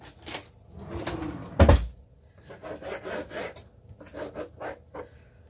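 A knock on the wooden block about one and a half seconds in, then a kitchen knife sawing back and forth through slices of ham on the wooden block: a quick run of short rasping strokes.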